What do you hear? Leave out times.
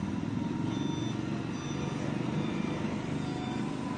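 Cat 320 hydraulic excavator's diesel engine running steadily under load while it digs in a riverbed.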